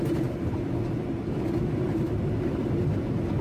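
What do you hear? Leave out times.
Scania DC12 06 inline-six diesel engine (380 hp) of a Scania K380 bus running steadily, its low note shifting pitch a couple of times.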